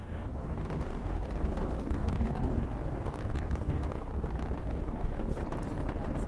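Atlas V rocket roaring in ascent: a steady, deep rumble with a scattered crackle, swelling slightly in the first second.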